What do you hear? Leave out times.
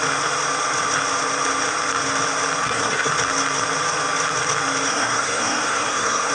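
Motorboat engine and water noise under way, sped up fourfold so that it comes out as a steady, high, blender-like whir.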